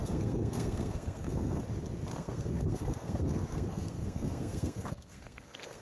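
A hiker's footsteps crunching through dry leaf litter on a forest trail, with wind buffeting the microphone. The sound eases off about five seconds in.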